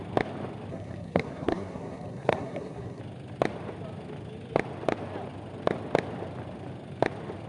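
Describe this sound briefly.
Fireworks going off.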